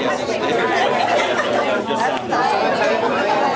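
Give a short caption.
Chatter.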